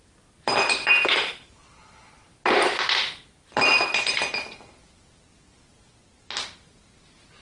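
Steel wheel clamps clanking and ringing against the steel rim of a tractor rear wheel as they are worked off: three rattling bursts of about a second each, then one lighter clank near the end.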